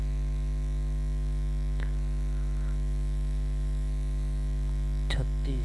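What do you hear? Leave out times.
Steady electrical mains hum with a low buzz.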